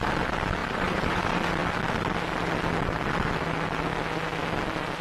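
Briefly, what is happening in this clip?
Fun Cup race car's engine heard from inside the cockpit at speed, its pitch climbing slowly over a long stretch.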